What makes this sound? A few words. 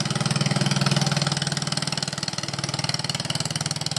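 engine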